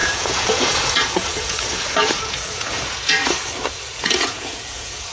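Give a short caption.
Metal spoon stirring chopped raw goose in a large aluminium pot, with about seven sharp, irregular clinks and scrapes of the spoon against the pot, over a steady sizzle of the meat frying in oil before the seasoning goes in.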